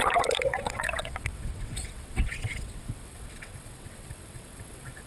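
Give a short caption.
Freediver's underwater camera audio: a few muffled knocks and bumps.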